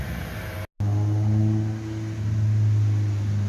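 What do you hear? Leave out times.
Toyota Corolla AE111's four-cylinder engine doing a full-throttle dyno pull.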